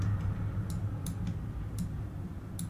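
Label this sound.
computer mouse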